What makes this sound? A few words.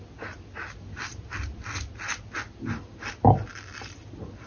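safety razor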